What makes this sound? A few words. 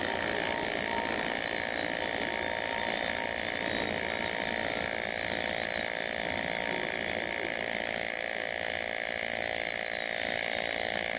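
welding arc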